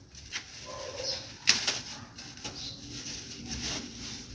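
Plastic bag rustling while lumps of charcoal are taken from it and put into a small charcoal stove, with a sharp crackle a little under two seconds in.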